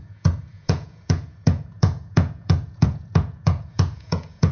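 A heavy steel rebar bar pounding dry dog kibble on a plastic bag, with even, regular strikes about three a second, crushing the biscuits to powder.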